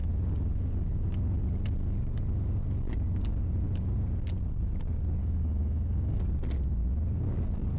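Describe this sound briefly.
Lifted Subaru Forester driving up a steep dirt hill climb, heard as a loud, steady rumble from inside the car.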